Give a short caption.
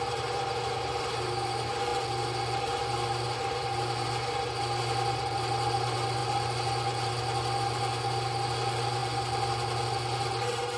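Ridgid 1500 sectional drain machine running steadily, its motor humming as the spinning sectional cable works down a clay-tile main drain to cut out heavy roots.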